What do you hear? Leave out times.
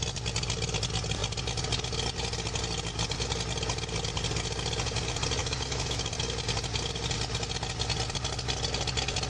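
1995 Mercury Tracker 60 two-stroke three-cylinder outboard, cowling off, running steadily at idle.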